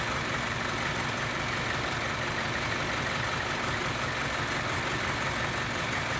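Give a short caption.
Large diesel truck engines idling steadily, a continuous low hum.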